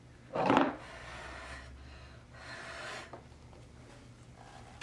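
Short puffs of blown air pushing wet acrylic paint across a canvas in a Dutch pour: a loud puff about half a second in, then softer hisses around one and three seconds in.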